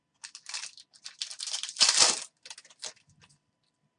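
A plastic trading-card pack wrapper being torn open and crinkled, in a series of short rustles with the loudest tear about two seconds in.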